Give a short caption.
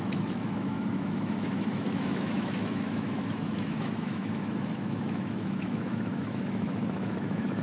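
A steady low drone of several held tones sounding together as one sustained chord.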